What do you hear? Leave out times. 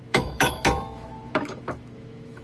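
Hammer tapping a silverware fork held in a bench bender press, curling it over on itself into a snail coil: sharp metallic taps that ring briefly, in quick groups of two to four, several groups in all.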